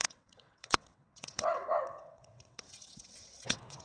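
BMX bike clattering over sticks on a dirt trail: a series of sharp clicks and knocks, with a short yelp-like cry about one and a half seconds in.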